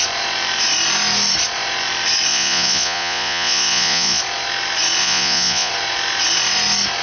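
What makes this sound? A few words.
belt sharpener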